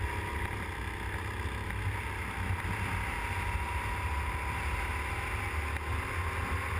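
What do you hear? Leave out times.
Go-kart engine running at racing speed, heard from on board the kart, its pitch rising under acceleration and falling away into the corners several times, over a steady low rumble.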